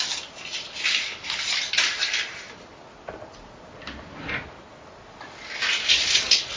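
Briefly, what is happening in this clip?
Light clinking and rustling of small objects being handled, in two bursts of quick rattles.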